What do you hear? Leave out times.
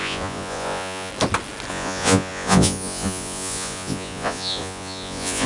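Irregular metal knocks, clanks and scraping from a stripped Honda CBR1000F motorcycle frame being handled and levered up onto its main stand.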